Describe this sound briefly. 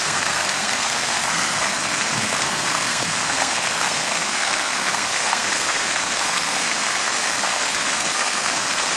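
Steady splashing hiss of water falling from a pond fountain.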